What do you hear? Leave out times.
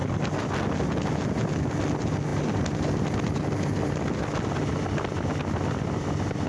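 Boat motor running steadily under way, with strong wind buffeting the microphone.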